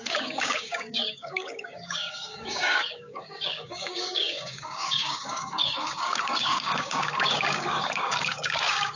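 Feeding fish splashing and slurping at the water surface as they snap food from a hand-held spoon, with a quick, irregular patter of sharp splashes and sucking clicks.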